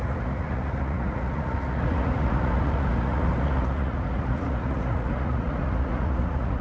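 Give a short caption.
Steady low rumble of a passing inland motor cargo ship's diesel engine.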